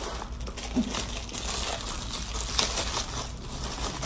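A WagWellie dog boot crinkling as it is handled and worked onto a dog's paw, an irregular crackle with many small sharp ticks.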